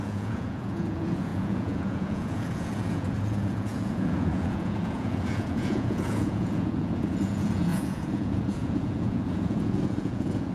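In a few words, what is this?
freight train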